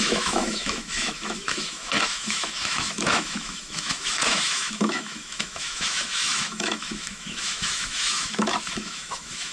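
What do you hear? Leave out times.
Thin wooden rolling pins rolling out flatbread dough on wooden boards, giving irregular light clicks and taps as the pins knock against the boards.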